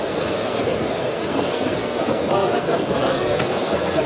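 Steady din of a busy exhibition-hall crowd: many people talking at once in the background, with no single voice standing out.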